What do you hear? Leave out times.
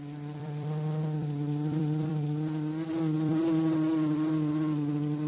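A housefly buzzing continuously, its pitch wavering slightly as the buzz grows and fades in loudness.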